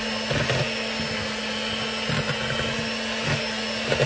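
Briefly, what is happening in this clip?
Electric hand mixer running steadily, its beaters churning a thick butter and egg-yolk mixture in a metal bowl and now and then knocking against the bowl.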